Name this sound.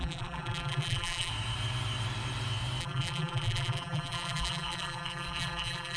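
car engine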